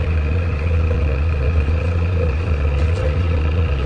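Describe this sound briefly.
A boat's engine running steadily: an even low drone with a fainter steady tone above it, heard from on board.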